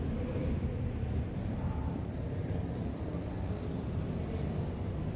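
A pack of slingshot race cars' small engines running hard together as they race round an indoor arena track. The sound is steady and loud throughout.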